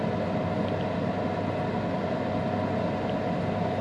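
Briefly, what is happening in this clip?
Steady mechanical hum, like a fan running.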